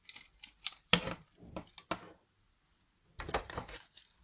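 Hard plastic toy figures being handled and set down on a wooden shelf: a scatter of light clicks and knocks, the sharpest about a second in and another cluster about three and a half seconds in.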